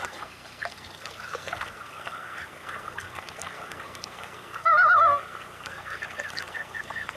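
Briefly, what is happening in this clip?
Common loons calling over open water.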